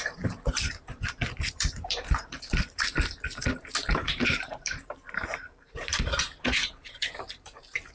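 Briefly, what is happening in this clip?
Two people eating rice and fish curry with their hands: wet chewing, lip smacks and mouth clicks coming thick and irregular, with fingers squishing rice on steel plates.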